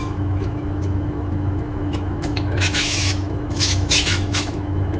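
A vegetable peeler scraping down a cucumber, pulling off long ribbons in several strokes. The longest strokes come about three and four seconds in.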